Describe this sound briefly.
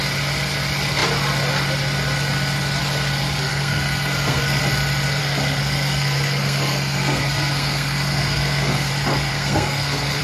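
A steady, even, low motor hum, with a few faint light knocks.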